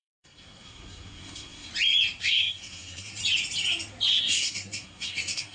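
Caged cockatiels and budgerigars calling: a run of short, sharp calls sweeping up and down in pitch, loud from about two seconds in, over a low steady rumble.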